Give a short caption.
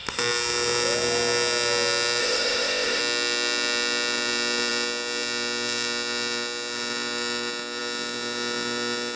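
AC TIG welding arc on aluminum from a Miller Dynasty welder, a loud, steady electric buzz as mounts are tacked and welded.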